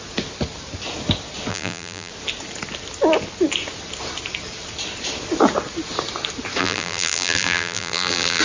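Kittens biting and pawing at a hanging felt gift bag: scattered small taps and rustles, a couple of short soft mews, and one loud brief rustle near the end.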